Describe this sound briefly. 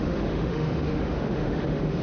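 A train crossing the railroad bridge directly overhead, heard from beneath it: an extremely loud, steady rumble and rattle that lasts throughout.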